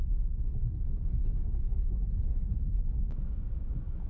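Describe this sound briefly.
Low road and engine rumble inside a Jeep driving a rough dirt forest road.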